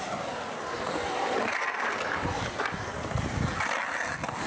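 Skateboard wheels rolling and carving across a concrete bowl. In the second half come a few sharp knocks, the last as the trucks meet the metal coping at the lip.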